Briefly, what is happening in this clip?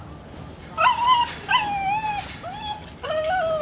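A dog whining.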